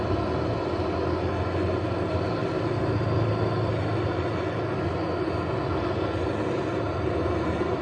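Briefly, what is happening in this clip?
Handheld gas torch on a yellow fuel cylinder burning with a steady hiss of flame while welding shut a puncture in a refrigerator's freezer evaporator.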